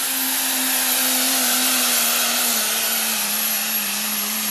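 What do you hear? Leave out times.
Diesel pickup truck pulling a sled at full throttle.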